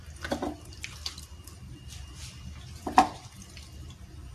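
Raw chicken cubes dropped by hand into a plastic chopper bowl: a few faint, wet plops, the clearest about half a second in and about three seconds in.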